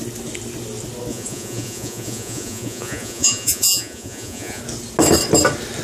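A metal fork scraping and clinking against a ceramic mixing bowl, with a few sharp clinks about three and a half seconds in, then a louder clatter a little past five seconds as the bowl and fork are set down.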